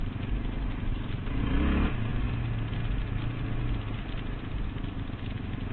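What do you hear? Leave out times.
Yamaha Raptor 660 quad's single-cylinder four-stroke engine running under way.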